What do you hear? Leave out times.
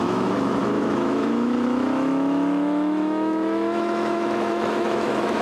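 Turbocharged 1972 Chevy Camaro drag car's engine idling steadily on the starting line.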